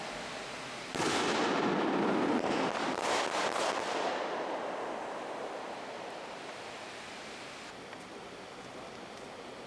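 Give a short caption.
Aerial firework shells bursting.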